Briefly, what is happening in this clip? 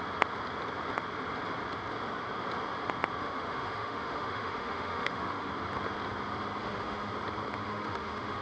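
ATV (quad bike) engine running steadily under way, with a few sharp knocks scattered through.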